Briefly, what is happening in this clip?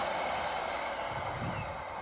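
Container freight train wagons rolling past on the rails.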